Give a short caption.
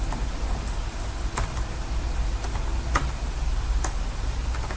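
Computer keyboard being typed on: scattered, unhurried keystrokes over a faint low hum.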